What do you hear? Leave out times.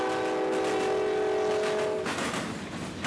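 Double-stack intermodal container train rolling past, its wheels clicking steadily over the rail joints. A locomotive horn blows over it.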